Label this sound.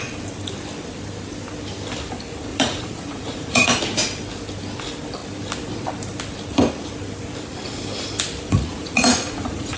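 spoon and bowl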